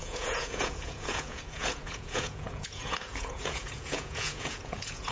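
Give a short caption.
Close-up chewing and crunching of a mouthful of crushed ice: a dense, irregular run of crisp crunches and crackles, with a wooden spoon scraping through the ice in the bowl now and then.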